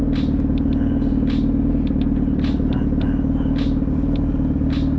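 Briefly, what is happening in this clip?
Suzuki Hayabusa's inline-four engine running under way, with wind rushing over the microphone.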